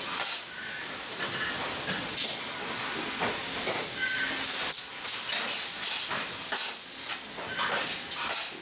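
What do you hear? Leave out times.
Sencorp thermoformer running.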